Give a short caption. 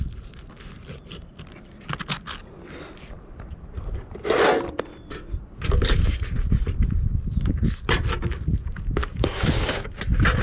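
A utility knife scraping and cutting asphalt shingles, and a shingle and rubber pipe boot flashing being slid into place with rubbing and scraping.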